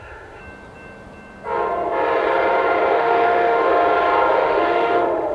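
Amtrak P42 diesel locomotive's air horn sounding one long blast, a chord of several tones, starting a little over a second in, held for about three and a half seconds, then fading.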